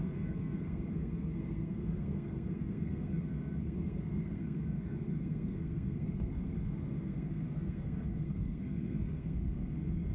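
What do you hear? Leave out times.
Steady low rumble of a Boeing 737-700's CFM56-7B engines at taxi power, heard from inside the cabin as the airliner taxis toward the runway.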